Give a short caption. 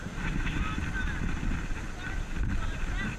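Low wind and handling rumble on a body-worn action camera's microphone.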